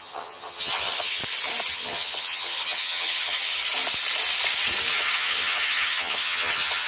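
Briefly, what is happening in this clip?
Marinated chicken breast strips frying in hot oil in a nonstick pan.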